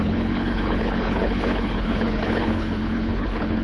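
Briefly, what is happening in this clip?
Motorcycle engine running while riding.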